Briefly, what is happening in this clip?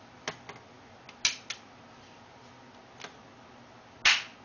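Antique flintlock pistol's lock being worked by hand: a series of sharp metallic clicks as the cock is drawn back and released.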